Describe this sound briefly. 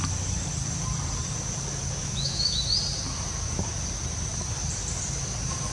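Forest ambience: a steady, high-pitched insect drone over a low rumble.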